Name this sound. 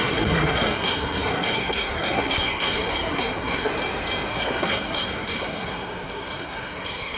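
train horn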